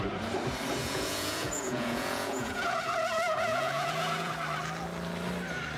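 Turbocharged 2.8-litre BMW M52B28 straight-six in a BMW E30 drift car revving up and down on and off the throttle while the rear tyres squeal through a drift. The squeal is loudest and wavers in pitch about two and a half to three and a half seconds in, and the engine note rises again near the end.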